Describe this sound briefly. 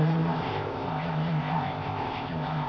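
PZL-Mielec M28 Skytruck's twin Pratt & Whitney turboprop engines at take-off power as the aircraft lifts off and climbs past: a loud, steady propeller drone.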